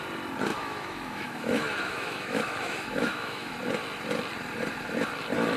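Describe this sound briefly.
Snowbike engines, dirt bikes fitted with snow track kits, revving in repeated throttle blips that rise and fall in pitch.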